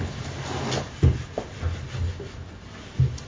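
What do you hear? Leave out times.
Cloth rubbing over a wooden cedar chest as it is wiped down, with a few dull thumps and small knocks as the chest is handled.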